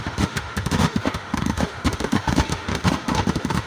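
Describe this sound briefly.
Eeduvedi fireworks.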